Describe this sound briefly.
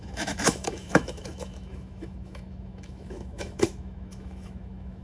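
Cardboard packaging being worked open by hand: scattered clicks, taps and scrapes of cardboard flaps.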